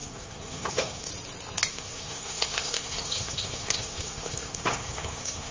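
Cheese bread rolls deep-frying in hot oil, freshly dropped in: a steady sizzle with scattered sharp pops and crackles.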